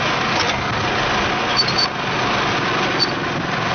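Loud, heavily distorted street noise dominated by vehicle sound, with a few short high-pitched chirps.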